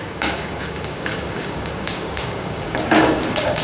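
A metal spoon stirring and knocking against a metal kadai as chana dal, urad dal and black mustard seeds fry in a little oil: scattered sharp clicks and scrapes, with small pops of the mustard seeds crackling.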